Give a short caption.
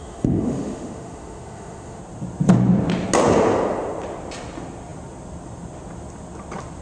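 Cricket net practice against a bowling machine.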